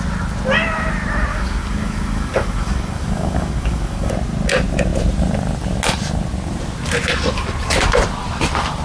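A Birman kitten meows once, briefly, about half a second in. Later come a few sharp clicks and knocks, the loudest sounds here, from kittens playing with toys on a wooden floor.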